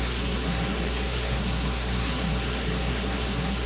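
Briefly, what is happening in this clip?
A steady electrical hum with many stacked tones under a constant hiss, unchanging throughout: mains hum and noise on the sound system's feed.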